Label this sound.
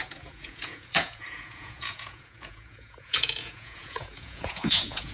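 caulk gun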